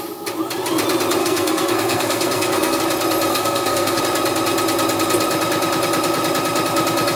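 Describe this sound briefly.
CNY E960 computerized sewing machine stitching a buttonhole.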